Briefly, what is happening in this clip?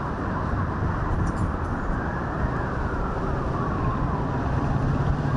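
Motorcade escort siren wailing in slow rising and falling glides a few times, half-buried under a loud steady wash of wind and road-traffic noise.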